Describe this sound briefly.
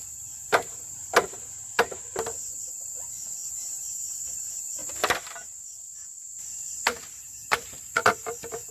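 Insects shrilling in a steady high drone.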